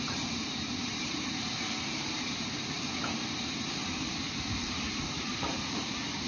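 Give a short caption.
Horizontal band sawmill running steadily, its band blade cutting lengthwise through a log with a continuous hiss.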